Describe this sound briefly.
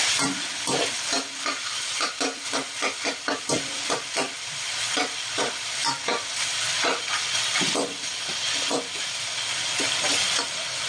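Cubed pork and chicken sizzling in oil in a wok as they brown, with a spatula repeatedly scraping and clinking against the pan as the meat is stirred.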